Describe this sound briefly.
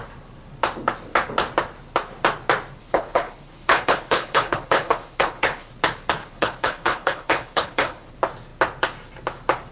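Chalk writing on a blackboard.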